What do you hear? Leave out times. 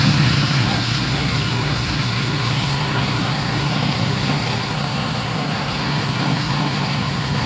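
Small air-cooled petrol engine of a mini excavator running steadily at idle.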